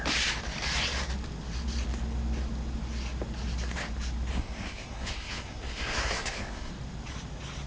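Pen scratching on paper in short, irregular strokes as something is written out by hand, over a steady low hum.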